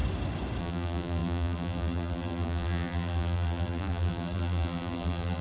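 Steady low outdoor rumble with a faint hiss at an empty railway line, with no train passing; a single faint click about three and a half seconds in.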